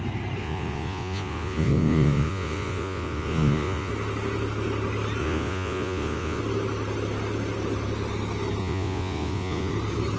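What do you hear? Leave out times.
Swaraj 735 FE tractor's diesel engine running steadily at low revs.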